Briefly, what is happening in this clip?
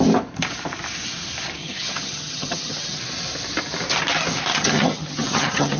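Clear self-adhesive shelf liner being laid onto paper: its backing sheet crinkling as it is peeled back and the film rubbed flat by hand. Faint.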